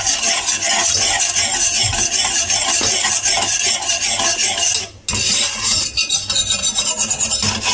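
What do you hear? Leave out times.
Metal wire whisk beating runny chocolate batter in an enamel bowl.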